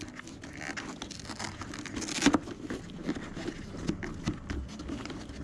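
Hands working inside a motorcycle helmet's padded liner, pressing a Bluetooth headset piece onto Velcro: irregular rustling and scraping of fabric and foam with small clicks, and a sharper knock about two and a half seconds in.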